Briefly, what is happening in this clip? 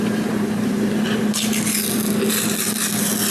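The paper pull-tab seal on an iPhone 15 Pro Max box being torn off.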